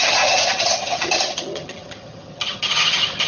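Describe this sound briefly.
Metal BBs poured from a jar into a plastic funnel, rattling down through tubing in four long pours.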